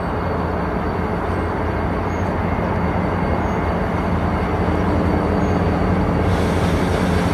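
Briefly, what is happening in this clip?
V/Line A class diesel locomotive approaching.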